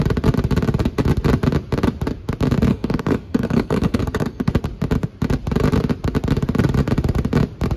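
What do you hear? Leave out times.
Dense, continuous barrage of firework explosions.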